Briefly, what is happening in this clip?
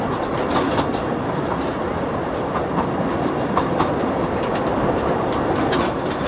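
Deutz OMZ 117 narrow-gauge diesel locomotive hauling skip wagons, heard from the train: the engine running steadily under the wheels clicking over rail joints.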